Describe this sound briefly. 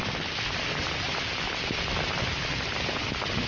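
Steady rain falling, with scattered sharp taps of individual drops striking close by.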